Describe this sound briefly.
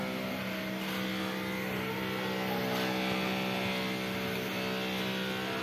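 A motor engine running steadily.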